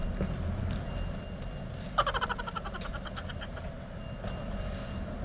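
Steady low rumble of vehicle engines and traffic, with a brief buzzing tone about two seconds in that lasts about a second.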